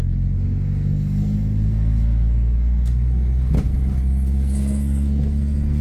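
Car engine and road noise heard from inside the cabin while driving slowly: a steady low rumble with a constant engine hum. A single sharp click sounds a little before four seconds in.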